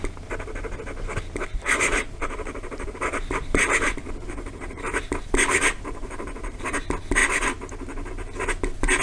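Fountain pen nib scratching across notebook paper in quick cursive writing, with louder sweeping strokes about every two seconds. The nib keeps up at speed with no issues.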